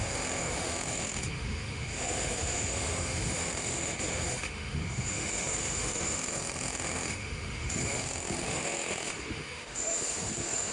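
Handheld electric demolition hammer chiselling a concrete slab, running in bursts of about two seconds with short pauses between them.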